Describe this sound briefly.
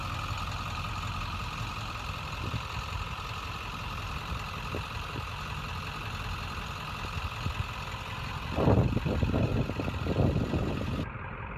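A 1997 Ford F-350's 7.3 L Powerstroke V8 turbo diesel idling steadily.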